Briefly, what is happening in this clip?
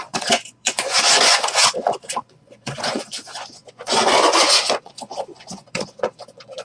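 Cardboard trading-card boxes being handled and folded open by hand.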